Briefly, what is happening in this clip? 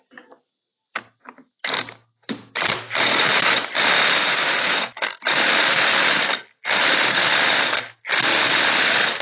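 Cordless impact wrench hammering, tightening down the nut that holds the piston on a hydraulic cylinder rod. It gives a few short blips.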